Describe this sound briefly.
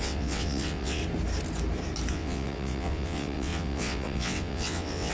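Metal spoon scraping and scooping into packed sandy soil.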